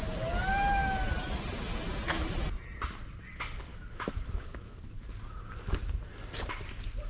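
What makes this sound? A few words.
cicadas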